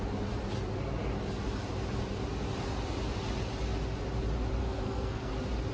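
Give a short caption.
Steady mechanical drone: a low rumble with a constant hum and some faint ticking over it.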